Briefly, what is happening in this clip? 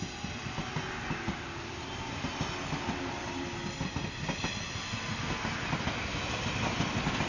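JNR 475-series electric multiple unit pulling away and running past, its wheels clattering over the rail joints ever faster and louder, with a high whine over the clatter.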